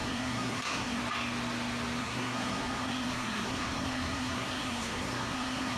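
Steady mechanical hum and fan-like noise, with two sharp knocks about half a second apart, a second and a half to a second in.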